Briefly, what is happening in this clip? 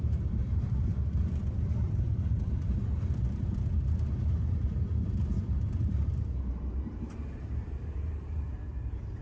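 Steady low rumble of a Eurostar (ex-Thalys) high-speed train's passenger cabin while the train is running.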